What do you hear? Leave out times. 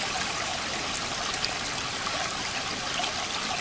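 Shallow rocky stream running over stones: a faint, steady rush of water with small splashes and trickles.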